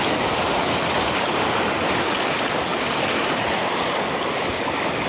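Ocean surf washing in a steady rush.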